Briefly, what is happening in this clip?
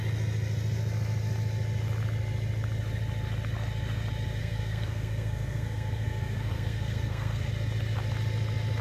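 LBZ Duramax 6.6-litre V8 turbo-diesel idling steadily at the tailpipe just after a −18°F cold start, still stone cold and running rough, not yet firing cleanly while it puffs white smoke.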